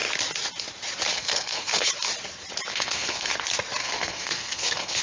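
Stiff paper strawberry cut-outs rustling and clicking as a pipe-cleaner caterpillar is pushed through their holes: a quick, irregular string of crisp paper clicks and crinkles.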